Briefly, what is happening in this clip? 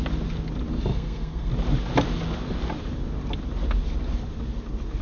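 Cabin sound of a Mercedes-Benz G500 4x4²'s twin-turbo V8 driving over sand tracks.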